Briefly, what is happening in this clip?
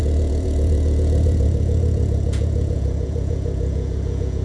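Ford Focus RS's turbocharged 2.5-litre five-cylinder engine idling through a Mongoose System 500 exhaust after a cold start.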